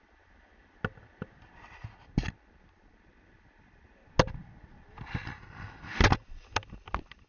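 A paraglider landing in grass, heard from a camera on the harness: scattered sharp knocks, then a dense cluster of knocks and scuffs from about five to seven seconds in, loudest a little after six seconds, as the pilot touches down. Under it runs a faint steady wind noise on the microphone.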